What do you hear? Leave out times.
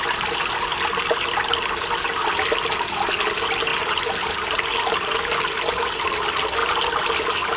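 Small cement waterfalls spilling water into an aquarium, a steady splashing trickle.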